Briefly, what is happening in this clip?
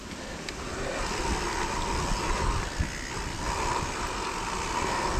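Mountain bike rolling over a rough dirt trail.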